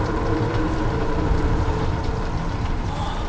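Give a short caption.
Steady ambient drone of a film soundtrack.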